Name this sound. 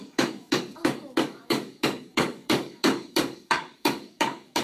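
frozen banana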